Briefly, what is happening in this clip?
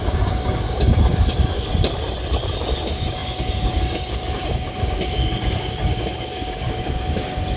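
A train running past on the rails.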